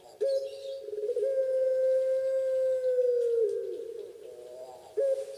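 Puter pelung dove (a domesticated collared dove) cooing: a long, low, drawn-out coo that starts about half a second in, holds steady for about three seconds and falls off at the end, followed by the next coo starting about five seconds in.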